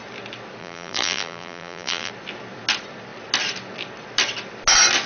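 Sharp metallic clinks and clacks from steel pliers and snipped coat-hanger wire being handled around tin cans on a tile counter, coming irregularly about once a second, with a louder clatter near the end.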